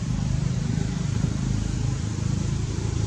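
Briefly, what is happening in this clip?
Steady outdoor background noise: a continuous low rumble with an even hiss, and no distinct event.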